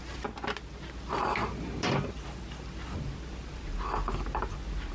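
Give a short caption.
Scattered knocks and clinks of kitchenware: a wooden spoon against a ceramic bowl as strawberries are cut into yogurt.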